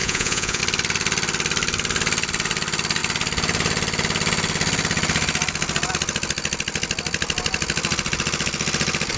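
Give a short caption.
Engine of a small wooden fishing boat running steadily under way, with water rushing and splashing along the hull and wind noise.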